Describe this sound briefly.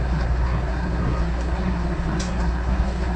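The engine of a crawler-mounted track-laying machine running steadily at idle, a low even drone with a pulsing beat.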